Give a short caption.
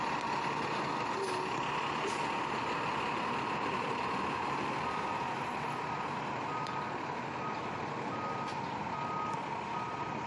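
Seagrave fire engine's diesel running at low speed as the apparatus pulls up and manoeuvres.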